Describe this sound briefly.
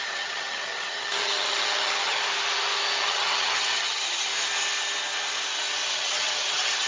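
Woodshop power tools cutting wood: a steady machine hum.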